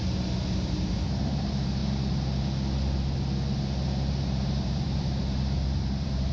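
Cessna 172's piston engine and propeller droning steadily in flight. The tone shifts slightly about one and a half seconds in.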